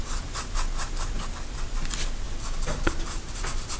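A round watercolour brush stroking and dabbing paint onto cold-press cotton watercolour paper, heard as a run of faint, short scratchy brush strokes.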